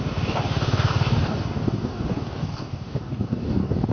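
Engine of a large old cargo truck running at idle, a rapid, even beat. It cuts off abruptly near the end.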